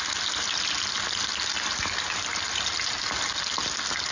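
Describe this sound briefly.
Batter-coated mushroom pieces deep-frying in hot oil in an iron kadai: a steady sizzle with scattered crackles.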